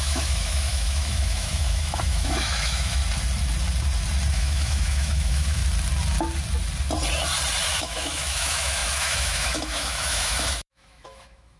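Starfruit pieces sizzling in oil in a wok as a spatula stirs them, with occasional scrapes against the pan over a steady low rumble. The sizzle cuts off abruptly near the end, leaving a much quieter stretch with a few light clicks.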